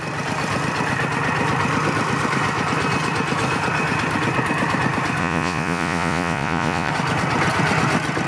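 Two-wheel walking tractor's single-cylinder diesel engine running steadily under way, with an even, rapid chugging beat. It fades in just after the start.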